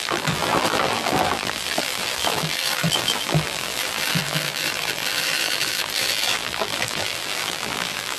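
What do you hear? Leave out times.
Steady rain with many close drop hits, mixed with irregular knocks and scrapes from a fruit picker's pole being pushed under a pile of gutter sections to fish a rope through.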